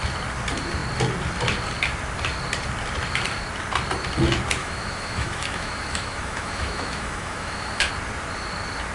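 Computer keyboard keystrokes clicking irregularly, faint, with a cricket chirping in the background in regular short high-pitched pulses a little under one a second.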